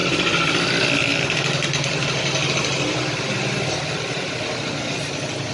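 An engine running steadily, faint, with a few light metallic clicks about two seconds in.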